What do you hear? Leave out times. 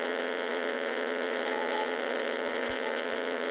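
Steady electrical buzz with many even overtones in a CCTV camera's audio, with faint voices coming through now and then.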